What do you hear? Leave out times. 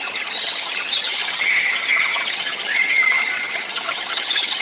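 Trickling water of a small stream running steadily.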